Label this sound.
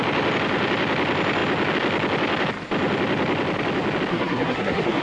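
machine gun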